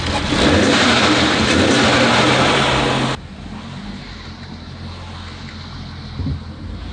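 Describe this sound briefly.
Audi TT RS turbocharged five-cylinder engine fitted with an APR carbon-fibre intake.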